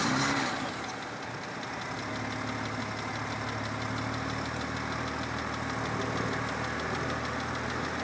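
1995 Honda Accord V6 engine just after starting: a brief flare in the first second, then a steady, very quiet idle.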